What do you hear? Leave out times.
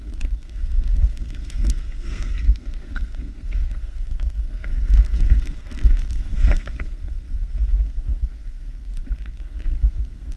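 Skis hissing through deep powder snow in waves of turns, over a heavy, gusting wind rumble on the action camera's microphone, with scattered small clicks and knocks.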